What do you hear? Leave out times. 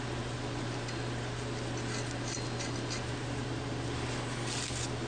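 A steady low hum, with a few faint metallic clicks and taps as the cap bolts of a CB Performance I-beam connecting rod are threaded on by hand at a crankshaft journal.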